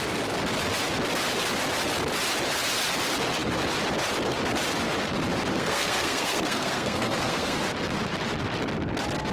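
Jet airliner's twin engines at takeoff thrust: loud, steady jet blast buffeting the microphone with wind as the plane rolls away down the runway.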